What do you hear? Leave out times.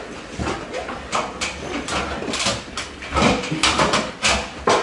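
Irregular rustling, rubbing and light knocks as self-adhesive wallpaper is pressed and smoothed against a ceiling by hand and with a cloth.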